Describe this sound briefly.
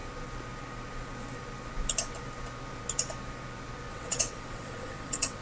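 Computer mouse clicking.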